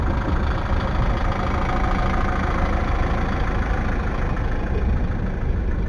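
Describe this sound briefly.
Vehicle engine running with road noise while driving along.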